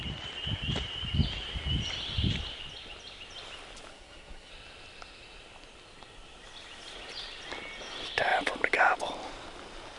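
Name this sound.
footsteps and birds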